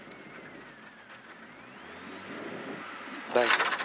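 Renault Clio R3C rally car's four-cylinder engine idling, heard from inside the cabin while the car waits at a stage start, the sound swelling gradually in the second half. A voice says "dai" near the end.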